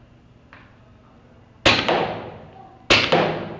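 Paintball marker shots: a sharp crack about two seconds in, then a quick burst of two or three shots a little over a second later, each ringing and fading out in the large indoor hall.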